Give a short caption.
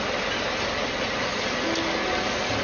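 A car engine running low as its tyre creeps over a row of firm green fruit.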